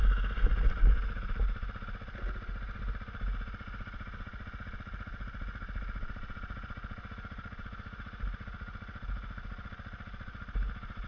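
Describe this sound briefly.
BMW dual-sport motorcycle engine running while riding over a sandy gravel track.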